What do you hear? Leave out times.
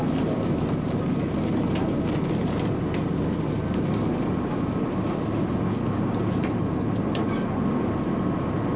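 Steady background noise inside a railway passenger coach: an even rumble with a faint steady hum and a few light clicks.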